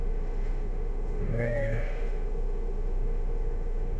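A car engine idling, heard from inside the cabin as a steady low hum, with a short voice sound about one and a half seconds in.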